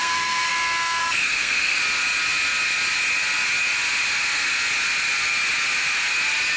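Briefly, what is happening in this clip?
Handheld rotary tool spinning a brass wire wheel brush at high speed as a small brass lighter part is held against it: a loud, steady high-pitched whine whose pitch wavers and shifts as the part presses on the wheel.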